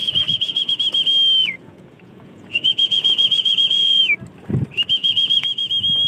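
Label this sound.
whistle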